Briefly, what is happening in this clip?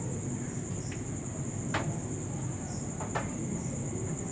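Crickets trilling steadily in a continuous high-pitched drone, with a few faint soft clicks scattered through it.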